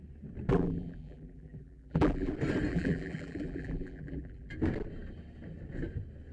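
A run of heavy blows and crashes: five hard impacts a second or two apart, the biggest about two seconds in, trailing off into a second of clattering.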